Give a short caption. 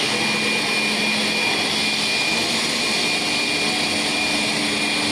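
Orient Longke UV 2513 flatbed printer running: a steady whir like a vacuum blower, with a constant high-pitched whine over it.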